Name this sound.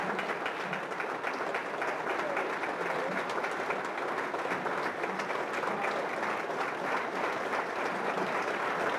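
applause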